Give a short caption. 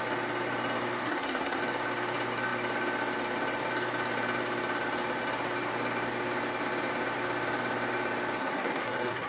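Vertical milling machine running.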